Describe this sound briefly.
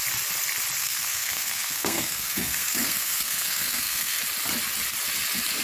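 Sliced onions and curry leaves sizzling in hot oil in a pan, a steady hiss, stirred with a black slotted spoon that scrapes and knocks against the pan now and then.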